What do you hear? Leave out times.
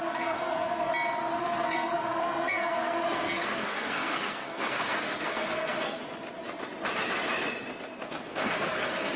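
Freight cars rolling past close by, wheels clacking rhythmically over the rail joints.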